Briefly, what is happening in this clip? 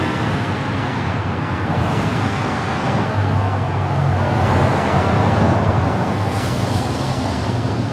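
Road traffic.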